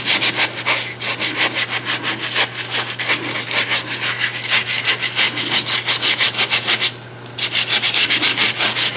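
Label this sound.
paintbrush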